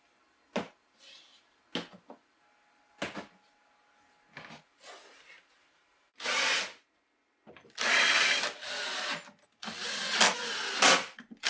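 Laminated plywood parts knocked into their slots, a few sharp wooden knocks about a second apart. In the second half, a cordless drill drilling into laminated plywood in several short runs with pauses between.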